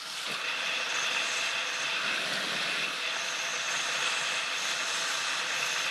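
Steady rush of wind and water hitting a kiteboarder's action camera as the board planes across choppy water, with a few faint steady high tones over it.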